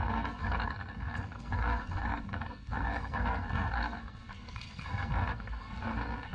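Sports-hall background noise: a steady low rumble with a hiss of hall noise and a few faint knocks.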